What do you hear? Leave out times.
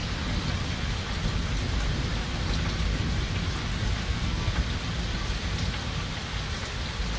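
Steady heavy rain pattering on surfaces during a summer thunderstorm, with low rumbles of thunder swelling and fading several times.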